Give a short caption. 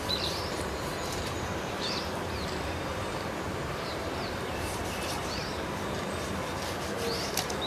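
Small birds chirping in short scattered calls over a steady outdoor background hiss.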